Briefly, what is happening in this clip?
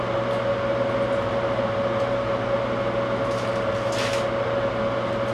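Bathroom exhaust fan running.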